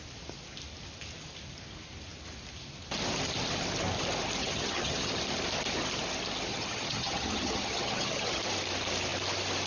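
Tropical rain falling steadily with many close drop ticks. It is light at first, then a little over two and a half seconds in it cuts abruptly to much louder, heavier rain.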